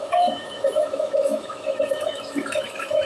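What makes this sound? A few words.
water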